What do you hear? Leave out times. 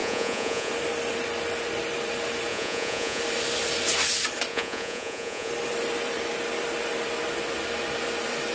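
Vevor 5 HP wet/dry shop vac starting up and running with a steady whine, its nozzle held down to suck up a bolt, a washer and a nut.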